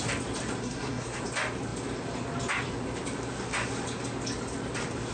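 Homemade slime being squished and kneaded by hand, giving short wet pops and squelches about once a second over a steady low hum.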